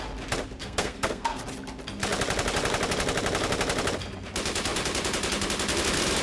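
Rifle gunfire: separate shots in quick succession for about two seconds, then a long stretch of rapid automatic fire that thins out near the end.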